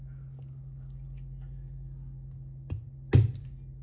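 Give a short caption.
Cleaver chopping raw chicken on a thick round wooden chopping board: about a dozen sharp chops at irregular intervals.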